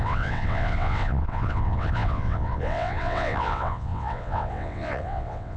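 Mine-train roller coaster rumbling along its track, with riders shouting and whooping over it.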